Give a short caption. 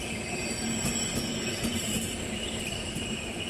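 Double-deck regional train coaches rolling past, their wheels rumbling on the rails with a steady high-pitched squeal. Sharp clicks come through now and then as the wheels cross rail joints.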